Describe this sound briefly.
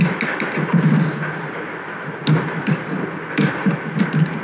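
Small screwdriver prying at the glued-down metal bezel plate of a SwissMicros DM42 calculator, its tip clicking and scraping against the metal and plastic housing in light, irregular clicks.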